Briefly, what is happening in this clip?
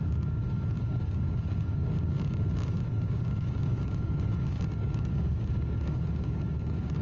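Boeing 777-200 airliner's engines at takeoff power during the initial climb, heard inside the cabin: a steady deep rumble with a thin, steady high whine above it.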